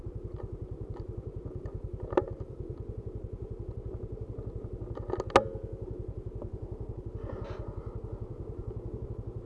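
An engine running steadily with a rapid low throb. A sharp click about two and a half seconds in, and a louder sharp crack about five and a half seconds in.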